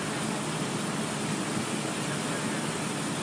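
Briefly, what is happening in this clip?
Steady hiss of fountain water running.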